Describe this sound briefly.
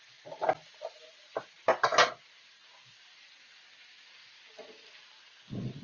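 Sweet pumpkin chunks sizzling faintly in hot oil in a wok, with a few short knocks and clatters in between.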